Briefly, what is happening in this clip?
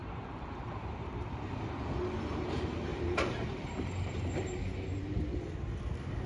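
City street traffic around streetcar tracks: cars and trams passing with a continuous rumble.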